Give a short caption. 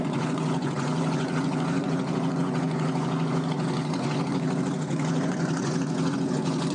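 Big exposed inboard engine of a small flat-bottom speedboat running steadily at low speed, a deep, even engine note with no revving.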